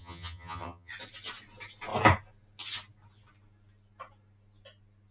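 Irregular knocks, scrapes and rattles of tools and a small workpiece being handled on a workbench, dying away after about three seconds into a few single clicks, over a low steady hum.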